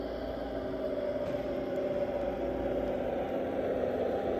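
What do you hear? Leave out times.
Radio-controlled model semi truck's sound module playing a truck engine running, growing steadily louder as the truck drives closer.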